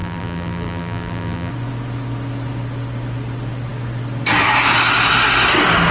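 A steady low hum, then about four and a half seconds in the Ford F-250's diesel engine cranks and starts on the remote start, suddenly loud and running on.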